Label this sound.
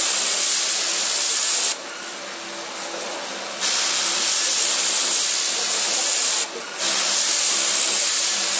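pneumatic machine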